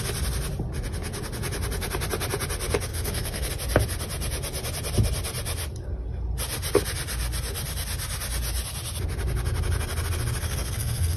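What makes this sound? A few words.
powder sifting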